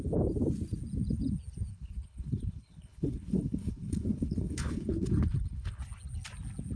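Low, irregular rustling and thudding as hands work through grass and wet mud, with a few sharp clicks about four and a half seconds in.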